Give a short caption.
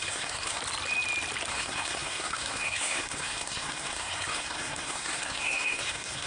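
Creek water running steadily over small rocky cascades.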